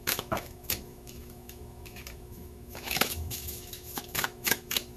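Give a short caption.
A deck of tarot cards shuffled by hand.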